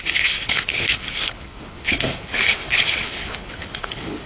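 Irregular crackling, rustling and clicking close to the microphone, from the camera being handled and fur brushing against it.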